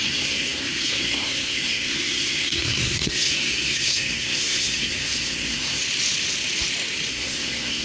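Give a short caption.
Indistinct chatter of a crowd of spectators in an open field, with no words standing out.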